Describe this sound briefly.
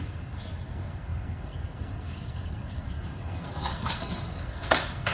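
Scattered light clicks and knocks of small objects being handled and a dresser cabinet door being opened.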